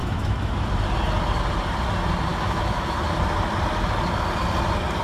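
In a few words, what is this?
vehicle engine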